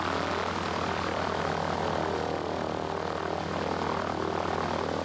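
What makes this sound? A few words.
aircraft engine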